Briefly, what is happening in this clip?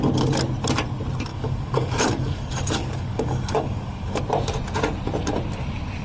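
Chrome SS gas cap being twisted and seated on a 1967 Camaro's fuel filler: a run of irregular light metallic clicks and scrapes, over a steady low hum.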